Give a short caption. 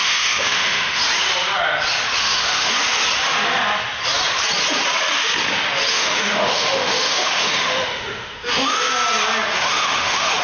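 Electric motor and gears of a radio-controlled monster truck whining as it is driven on a concrete floor.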